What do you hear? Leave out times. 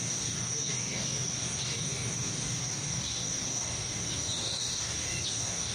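Steady high-pitched drone of insects such as crickets.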